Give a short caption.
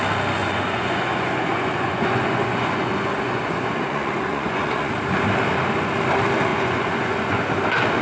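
Komatsu PC120-5 hydraulic excavator's diesel engine running steadily under working load as the machine digs and swings.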